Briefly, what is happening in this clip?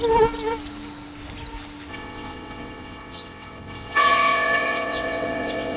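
Church bells rung by ropes in a belfry: a steady low hum.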